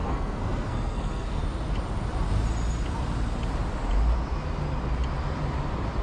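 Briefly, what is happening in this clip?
City street traffic: a steady rumble of passing cars and buses.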